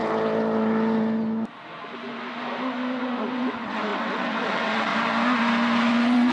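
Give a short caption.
Hill-climb competition car's engine driven hard, its pitch stepping up and down through gear changes, growing loud as the car comes close.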